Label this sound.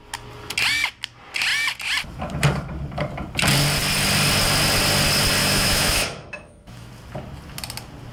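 impact wrench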